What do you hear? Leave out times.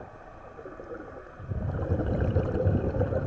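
Scuba regulator breathing underwater.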